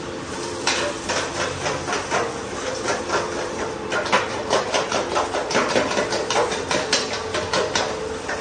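Eggs being beaten in a stainless steel bowl, the metal utensil clinking rapidly against the bowl's side, faster and denser from about three and a half seconds in. A steady hum runs underneath.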